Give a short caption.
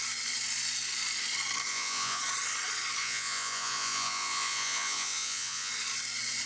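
Clockwork wind-up motor of a tiny toy Ecto-1 car whirring as the car runs along the tracks of a board-book map. It makes a steady, high buzzing whine that wavers slightly in pitch.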